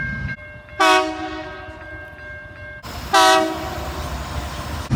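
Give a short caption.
Freight train wagons rolling past with a steady rumble. After a sudden cut comes a run of diesel locomotive horn blasts from several trains, each a chord of several notes.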